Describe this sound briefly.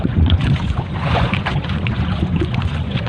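Small outrigger fishing boat on choppy sea: wind buffeting the microphone and water splashing against the hull and bamboo outriggers, over a steady low drone.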